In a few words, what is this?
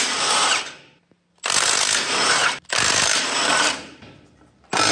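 impact driver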